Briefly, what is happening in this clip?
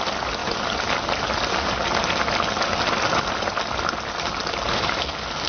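Thick spicy red braising sauce with pork backbone bubbling hard in a wide pan, a dense steady popping and spattering.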